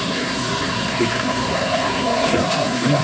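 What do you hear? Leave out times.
Diesel engine of a JCB 3DX backhoe loader running steadily under working load.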